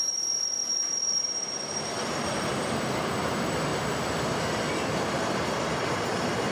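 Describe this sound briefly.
Freight train's car-carrier wagons rolling past at close range.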